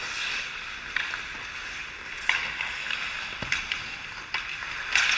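Ice hockey skates scraping and carving the ice in swishing bursts, with several sharp clacks of sticks and puck during play in front of the net.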